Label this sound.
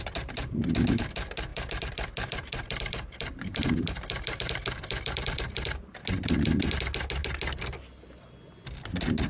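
typewriter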